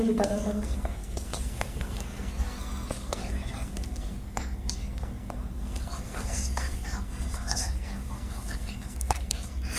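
A child whispering softly, with small mouth clicks and a steady low hum underneath.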